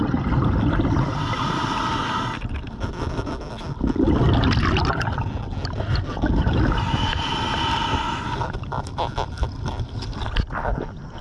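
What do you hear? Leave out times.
Scuba diver breathing through a regulator underwater.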